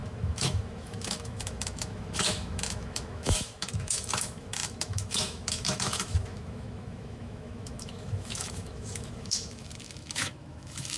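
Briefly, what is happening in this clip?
Hands squishing slime.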